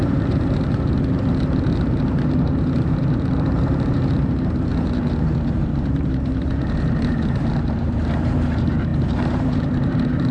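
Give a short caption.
Snowmobile engine running at a steady cruising speed, a constant drone whose pitch wavers only slightly up and down.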